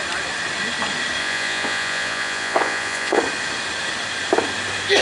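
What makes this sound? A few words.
shouting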